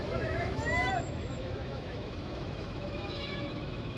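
Steady low rumble of bus engines running, with a few voices talking over it in the first second or so.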